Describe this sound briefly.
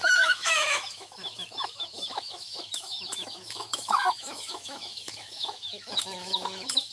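Thai native chickens clucking as they feed.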